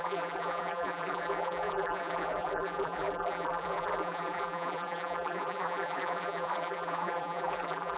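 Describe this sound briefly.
River water rushing steadily, an even, unbroken wash of flowing-water noise.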